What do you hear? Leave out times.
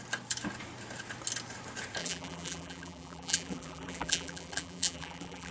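Scattered light metallic clicks and taps of bolts, washers, nut and hand tools being handled while a suspension bracket is bolted up.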